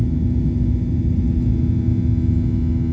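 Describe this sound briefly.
Airliner engines at take-off power heard from inside the passenger cabin: a steady rumble with a constant hum over it, unchanged through the take-off roll and the climb-out.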